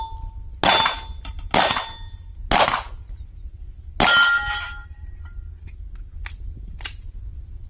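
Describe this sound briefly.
Glock pistol shots fired in strings at steel targets, the plates ringing briefly after hits.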